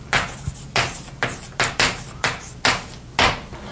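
Writing on a lecture board: a run of short, sharp taps and strokes, about nine, uneven, two or three a second.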